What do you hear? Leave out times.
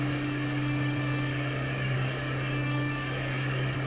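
Ambient guitar drone played live.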